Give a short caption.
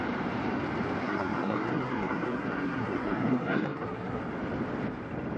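Peterbilt semi truck's diesel engine running under load as it pulls a grain hopper trailer away, with tyre and road noise.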